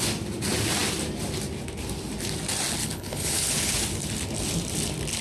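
Clear plastic bags around bundled sportswear sets crinkling as the bundles are handled, in irregular rustles with a sharp crackle near the end.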